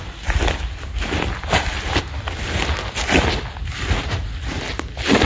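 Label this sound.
footsteps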